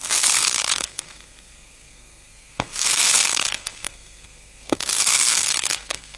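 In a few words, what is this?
Roman candle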